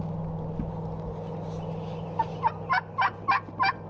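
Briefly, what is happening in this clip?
Turkey yelping.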